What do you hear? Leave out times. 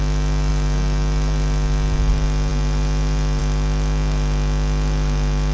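Steady electrical mains hum with a buzzy edge, unchanging throughout.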